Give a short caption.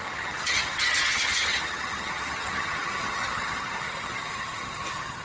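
Construction machinery running at an excavation site: a mini excavator and a dump truck.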